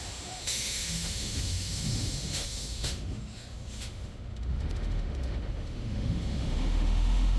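Hyundai New Super Aerocity city bus with a CNG engine at the stop: a long hiss of released air about half a second in, then its engine's low rumble swelling as the bus pulls away, loudest near the end.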